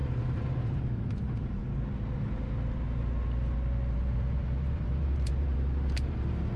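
Inside the cab of a Kenworth semi truck at highway speed: the steady low rumble of the diesel engine and road noise, with a faint engine tone slowly rising as the truck pulls up to speed.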